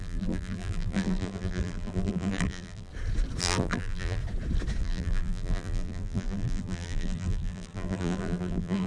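A man running hard over rough grass while holding the camera, breathing heavily, with scattered thuds of footfalls and a low rumble of wind and handling noise on the microphone.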